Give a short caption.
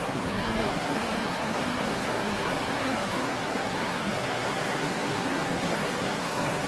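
Ocean surf breaking: a steady rushing wash of waves and foam, with no single crash standing out.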